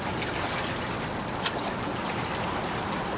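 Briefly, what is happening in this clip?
Calm bay water lapping and trickling: a steady wash with a few faint clicks.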